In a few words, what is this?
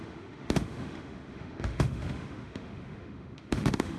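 fireworks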